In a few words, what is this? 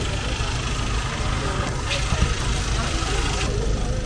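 vehicle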